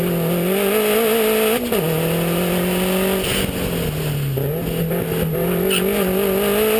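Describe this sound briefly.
Subaru WRX's turbocharged flat-four engine under hard acceleration on a race track, its note rising in pitch and stepping down at each gear change, easing off and picking back up through corners. Heavy wind rush on an outside-mounted camera mixes with the engine.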